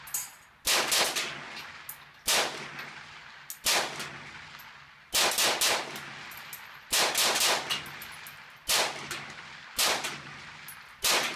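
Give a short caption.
Century VZ2008 semi-automatic rifle, a clone of the Czech VZ58 in 7.62×39 mm, fired about twenty times.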